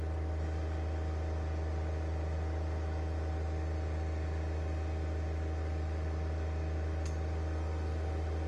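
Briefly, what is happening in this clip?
John Deere 1025R compact tractor's three-cylinder diesel engine running at a steady speed, a constant low drone with no revving.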